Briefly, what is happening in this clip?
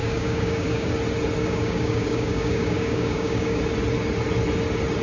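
Liebert (Vertiv) computer-room air-conditioning unit running: a steady machine drone with a constant humming tone.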